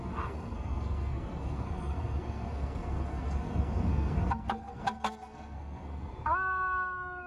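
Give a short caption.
A fire engine's diesel engine rumbles as it pulls out.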